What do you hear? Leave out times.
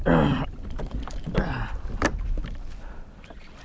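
Water and wind noise around a small pedal kayak on open water, a steady low rumble.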